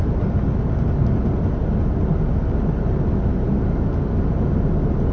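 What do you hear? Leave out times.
Kiha 183 series diesel railcar heard from inside the passenger cabin.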